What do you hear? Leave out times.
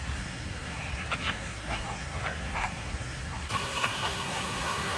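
A flock of flamingos honking and gabbling.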